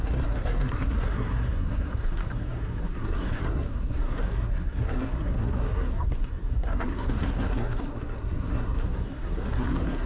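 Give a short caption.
Wind rushing over the action-camera microphone at riding speed, with mountain bike tyres rolling on packed dirt and gravel and sharp rattles and knocks from the bike over bumps.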